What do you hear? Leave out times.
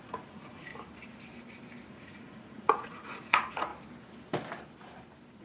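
Wooden perpetual-calendar blocks being handled and turned on a desk: a handful of separate wooden knocks and clacks as the cubes are picked up, rolled over and set down.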